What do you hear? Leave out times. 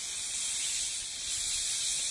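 Steady high-pitched hiss of outdoor background noise, with no distinct events.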